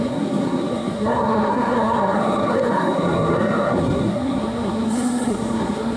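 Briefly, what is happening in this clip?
Keihan 800 series electric train standing at a platform with a steady hum.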